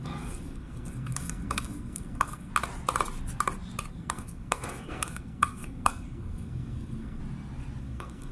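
Light, sharp clinks and taps on a stainless steel mixing bowl as chopped onion is emptied into it, a quick irregular series over a few seconds that thins out after about six seconds.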